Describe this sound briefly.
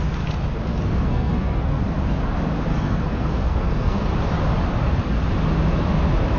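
City street traffic noise with a heavy, steady low rumble of wind on a moving microphone.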